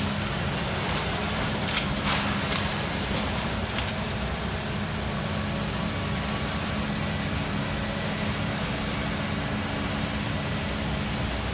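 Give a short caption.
Diesel engine of a Volvo demolition excavator running steadily.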